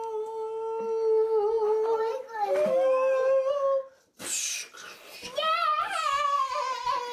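A voice singing a long, held "ahh" note that rises in pitch about two and a half seconds in. After a brief hiss, a second sung note wavers and falls near the end, like a mock fanfare as the star goes onto the tree.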